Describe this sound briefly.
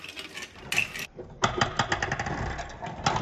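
Plastic marbles rolling, rattling and clicking through a plastic toy marble run (VTech Marble Rush), heard in a string of short clips with abrupt cuts.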